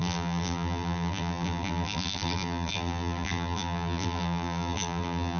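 Several light, sharp clicks and clinks of a small glass vial being picked up and handled, most of them bunched a little before the middle. Under them runs the steady hum of a ventilation fan with a faint steady tone.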